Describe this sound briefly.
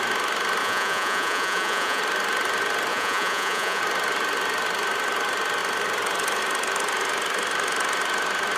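Steady mechanical whirring with a constant high-pitched whine running through it, as from a small motor running.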